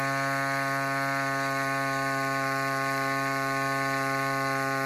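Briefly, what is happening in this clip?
DLE-35RA single-cylinder two-stroke gasoline engine running at high speed on a test stand, spinning its propeller.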